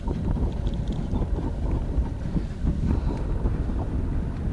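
Wind buffeting the microphone on an open boat: a steady, uneven low rumble.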